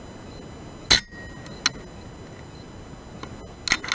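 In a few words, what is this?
air rifle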